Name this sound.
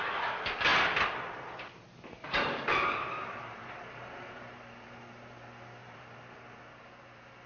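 elevator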